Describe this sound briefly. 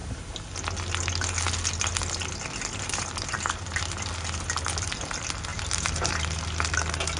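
Batter-coated chicken tempura strips deep-frying in 180 °C oil.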